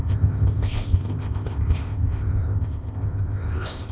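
Marker pen writing on an oil filter's canister, a faint scratching over a low steady hum.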